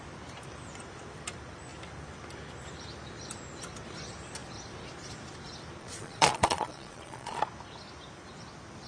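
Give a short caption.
A few sharp metallic clicks over a faint steady background.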